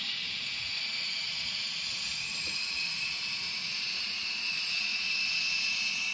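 Sound-equipped N scale GP40 model diesel locomotive running, its onboard speaker playing a thin, hissy diesel engine sound with a steady high whine.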